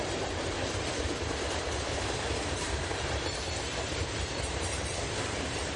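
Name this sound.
freight train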